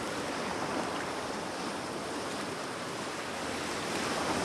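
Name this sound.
ocean waves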